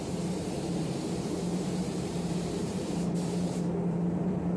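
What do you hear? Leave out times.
Gravity-feed paint spray gun hissing as it sprays primer.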